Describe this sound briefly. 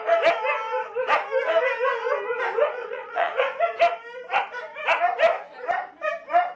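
Several Siberian huskies howling together.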